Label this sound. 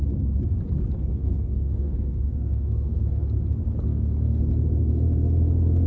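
car engine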